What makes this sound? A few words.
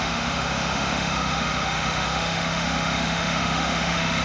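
engine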